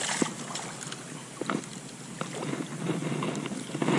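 Wind buffeting the microphone over lapping water on a shallow saltwater flat, with a few faint knocks in the first couple of seconds.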